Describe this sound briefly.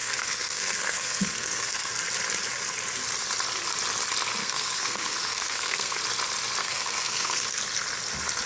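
Oxtails sizzling steadily as they brown in hot oil, with a few light clicks of metal tongs against the pot as the pieces are turned.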